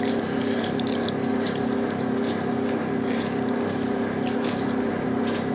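Lemon squeezed by hand, its juice dripping and spattering onto raw cod loins in a ceramic dish as a run of small wet ticks, over a steady low hum.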